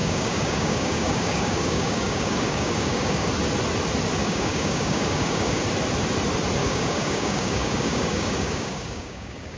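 Water pouring down a tiered stone fountain cascade: a steady, loud rush of falling and splashing water. It cuts off about eight and a half seconds in, leaving a much fainter steady background hiss.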